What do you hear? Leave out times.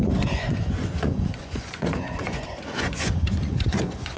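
A wooden transom slab being worked into the stern of an aluminum jon boat: wood scraping and knocking against the metal hull.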